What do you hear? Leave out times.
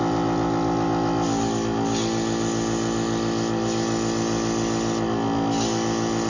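Airbrush blowing bursts of air across wet alcohol ink on Yupo paper, pushing the ink back onto the sheet.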